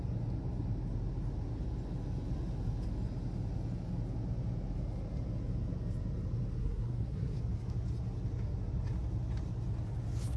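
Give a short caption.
Steady low rumble of a car's engine and road noise heard inside the cabin while driving.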